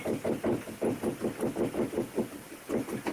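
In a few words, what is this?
glue bottle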